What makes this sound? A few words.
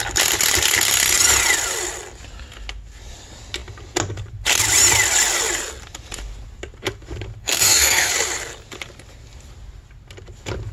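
power driver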